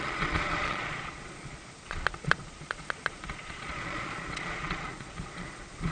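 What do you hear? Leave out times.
Mountain bike rolling fast down a dirt trail: tyres on dirt and loose stones make a rushing noise that swells and eases.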